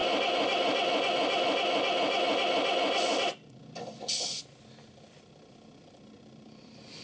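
An RC model Kirovets K-700's sound module playing a diesel engine idling with an even, repeating beat, which cuts off abruptly about three and a half seconds in. A brief hiss follows about a second later.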